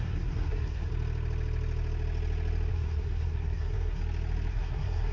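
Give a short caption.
Tractor engine running steadily with a low drone, while the farmer moves the blower sprayer.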